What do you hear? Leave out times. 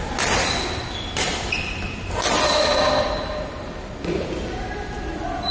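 Badminton rackets striking a shuttlecock in a doubles rally.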